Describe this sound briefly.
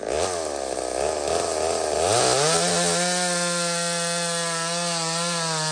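Homelite XL76 two-stroke chainsaw running at idle.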